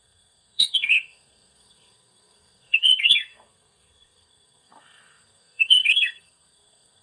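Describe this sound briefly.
Sooty-headed bulbul (kutilang) calling.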